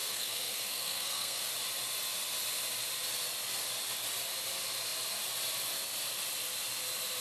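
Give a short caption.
Parrot AR.Drone quadrotor's four electric rotors running steadily in flight, giving an even whirring hum with a high whine that holds constant throughout.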